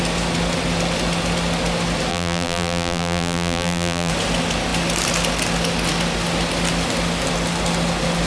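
Engines of a tree crew's heavy equipment running steadily at constant speed, a steady low hum under broad engine noise. Brief crackling about five seconds in.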